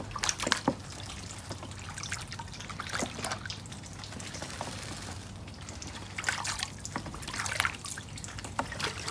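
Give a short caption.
Water dripping and trickling irregularly.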